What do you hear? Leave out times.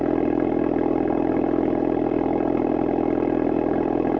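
Honda Civic Type R FK8's 2.0-litre turbocharged four-cylinder, breathing through a Milltek non-resonated race cat-back exhaust.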